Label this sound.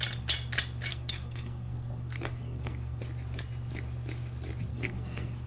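ratchet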